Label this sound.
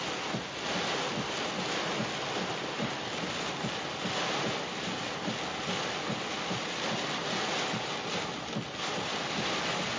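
rain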